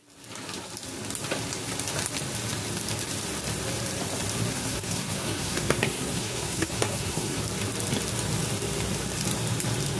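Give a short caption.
Egg-coated bread toast sizzling in hot oil in a frying pan, with a few sharp clicks against the pan.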